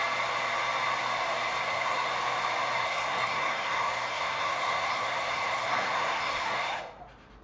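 Steady rushing noise with a faint low hum from the electric appliance serving as the high-current load through the connector under test, cutting off about six and a half seconds in as the load is switched off.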